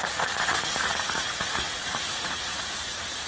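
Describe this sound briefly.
A hot steam iron pressed onto a wet towel, steam hissing out from under it.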